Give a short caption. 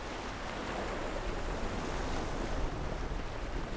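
Ocean surf: waves breaking and washing in.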